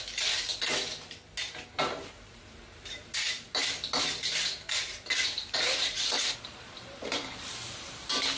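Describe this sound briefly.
A spatula scraping and knocking against a wok while clams in their shells are stir-fried, the shells clattering, in spells of stirring with short pauses between.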